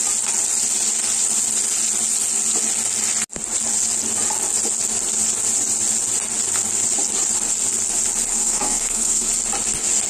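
Sliced onions sizzling as they fry in hot ghee in a kadhai, stirred with a wooden spatula that scrapes and knocks lightly against the pan. The sizzle is a steady high hiss, cut off very briefly twice.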